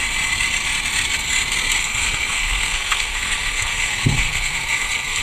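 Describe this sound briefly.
Battery-powered Tomy Plarail Percy toy train running on plastic track.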